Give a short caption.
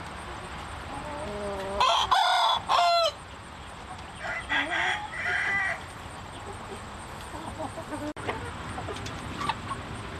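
Hmong black-meat chicken roosters crowing.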